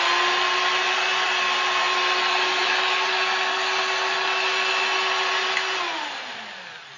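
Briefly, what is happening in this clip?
Corded electric hand drill with a brushed motor, running unloaded in the air.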